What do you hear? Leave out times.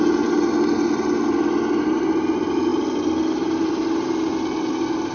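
Simulated engine sound from an ESS-Dual Plus sound module on an RC Traxxas TRX-4 Chevy Blazer, played through the truck's speaker as it pulls a boat trailer.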